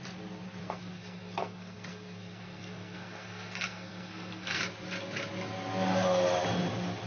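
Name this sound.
motor vehicle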